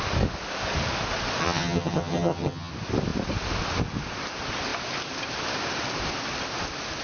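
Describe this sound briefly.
Heavy summer-storm rain falling steadily on garden foliage.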